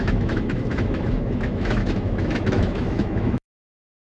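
Steady road and tyre noise inside the cabin of a Tesla Model Y electric car as it drives, with no engine sound. It cuts off suddenly near the end.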